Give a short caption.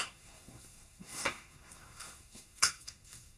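Metal spoon clinking and scraping against a ceramic plate while stirring a chopped stuffing mixture, about a dozen irregular sharp clicks.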